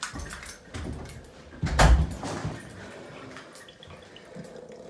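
Handling and walking noise with one loud thump about two seconds in, then faint drips of water falling from a kitchen mixer tap's spout into a stainless steel sink: the last water running out of the tap with the supply shut off.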